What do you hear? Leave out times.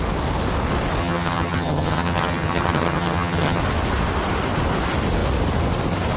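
Loud, steady wind noise buffeting the camera microphone on a motorcycle at cruising speed, with the low drone of the Honda CBR650R's inline-four engine underneath.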